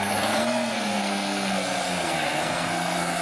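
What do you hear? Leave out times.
Diesel farm stock pulling tractor under full load dragging a weight-transfer sled.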